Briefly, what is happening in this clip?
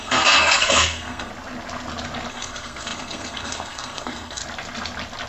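Thick rajma curry boiling in a pan.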